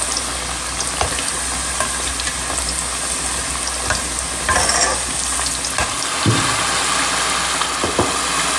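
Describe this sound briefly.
Namak pare dough pieces deep-frying in hot oil in a large aluminium pot, sizzling and bubbling steadily. A slotted metal spatula stirs them.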